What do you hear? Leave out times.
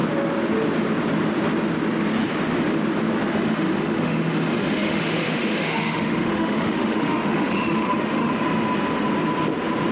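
R142A subway train pulling out and accelerating away along the platform, with a constant rumble of motors and wheels.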